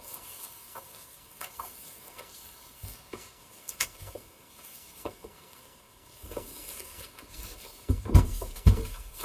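Light clicks and taps as a mesh screen door is pushed open, then several heavy footsteps thumping on wooden steps over the last few seconds.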